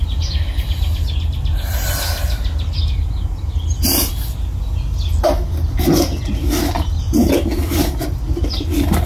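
Plastic containers and bags being handled in a cardboard box: scattered light knocks and rustles, a few sharp taps from the middle on, over a steady low rumble.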